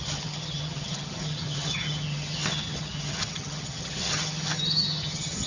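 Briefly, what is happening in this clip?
Footsteps through grass as a man walks up carrying a bucket of rubber lumps, with short, high bird chirps scattered throughout and a steady low hum underneath.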